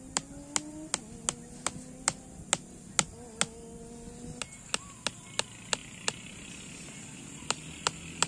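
Rubber mallet striking metal hook tent pegs into grassy ground: a steady run of sharp taps, about two and a half a second, stopping about six seconds in, then a second run of taps on the next peg.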